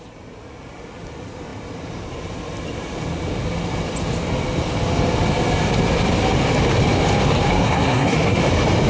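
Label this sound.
train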